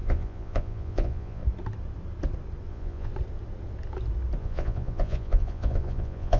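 Computer keyboard typing: separate, unevenly spaced keystrokes as a command is entered, with one louder keystroke near the end.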